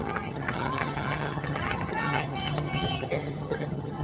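Indistinct shouts and calls from girls' soccer players and sideline spectators, several short calls over general outdoor noise.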